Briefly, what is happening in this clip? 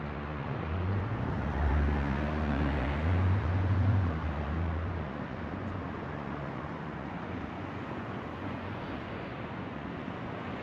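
City road traffic noise.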